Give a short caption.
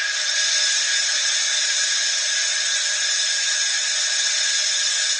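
Compressed air hissing steadily, with faint whistle tones, from a diesel switch locomotive's 6BL automatic brake valve during a brake application.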